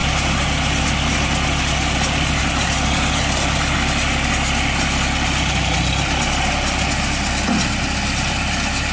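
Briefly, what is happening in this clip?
John Deere tractor's diesel engine running steadily as it pulls a working Bharat round baler.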